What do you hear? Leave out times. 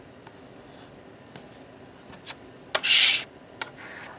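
A memory module's circuit board scraping against a table top.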